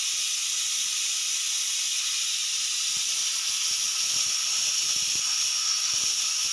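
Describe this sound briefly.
Aluminium pressure cooker on a gas stove venting steam through its weight valve in a continuous loud hissing whistle with a steady high tone.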